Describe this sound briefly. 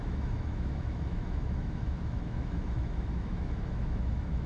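Car driving on a snowy road, heard from inside the cabin: a steady low rumble of tyres and engine.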